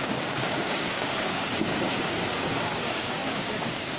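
Loud, steady rush of muddy floodwater pouring down a hillside in a torrent, with no break in the noise. It eases slightly near the end.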